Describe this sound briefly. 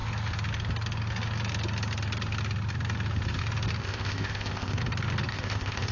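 Sexton self-propelled gun's Continental radial engine running as the tracked vehicle drives.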